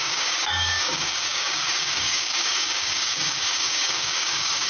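Chopped chicken and vegetables with freshly added capsicum sizzling in ghee in a nonstick kadai, stirred with a wooden spatula: a steady frying hiss. Just under a second in there is one sharp clink with a brief ring.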